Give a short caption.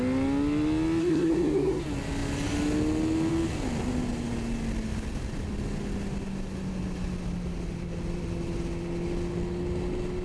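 Suzuki Hayabusa's inline-four engine accelerating hard.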